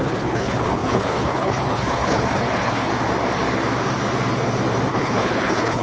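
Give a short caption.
Coast Guard Jayhawk helicopter running on the ground with its main rotor turning: a steady turbine and rotor noise with a fast chop.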